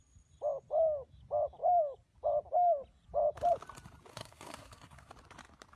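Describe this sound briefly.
Spotted dove cooing.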